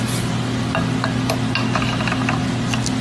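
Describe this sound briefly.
Steady low hum of shop machinery.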